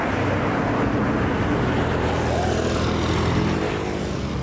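Roadside traffic, led by the steady low drone of a large diesel engine, as an intercity bus drives away and a motorcycle approaches.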